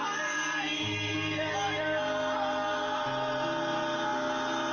Ketagalan BoulevardTaiwan aborigines protest, Aboriginal singer, Sony ECM-MS907, Sony Hi-MD MZ-RH1